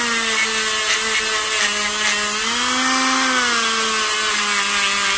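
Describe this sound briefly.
Worx WX739 MakerX brushless rotary tool running at minimum speed with a small bit pressed against a metal ring, scouring off burnt tarnish.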